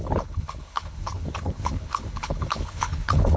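Horses' hooves clip-clopping on an asphalt road, about four hoofbeats a second, over a steady low rumble of wind on the microphone.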